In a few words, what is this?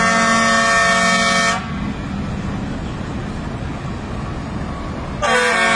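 vehicle horn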